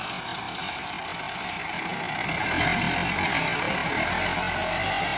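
Diesel farm tractor with a front-end loader running as it lifts a loaded bucket; the engine gets louder and heavier about halfway through.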